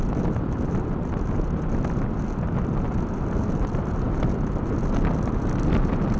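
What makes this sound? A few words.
wind noise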